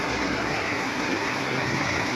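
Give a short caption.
Brown floodwater rushing across a street in a steady, loud rush of water.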